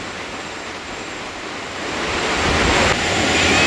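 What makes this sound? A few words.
ambient noise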